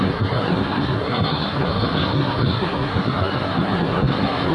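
Wind rushing over the microphone of a moving motorcycle, a steady loud roar with road noise underneath.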